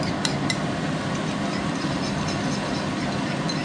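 Leek and garlic frying in oil in a frying pan, a steady sizzle under a constant low hum. There are a few light clinks of a metal spoon against a ceramic bowl in the first second.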